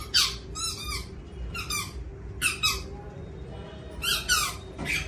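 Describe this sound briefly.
Small birds chirping.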